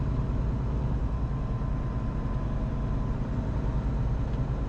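Semi truck's diesel engine running steadily under way with road noise, heard inside the cab: a constant low hum with no sudden changes.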